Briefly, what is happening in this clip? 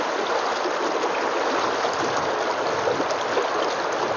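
Steady rushing of a fast, shallow river current.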